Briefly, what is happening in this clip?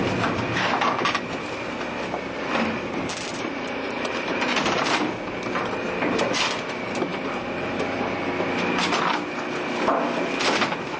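Industrial auger shredder chewing up a wooden cable reel: continuous grinding and crunching, broken by frequent sharp cracks and snaps of splintering wood, over a steady high whine from the machine.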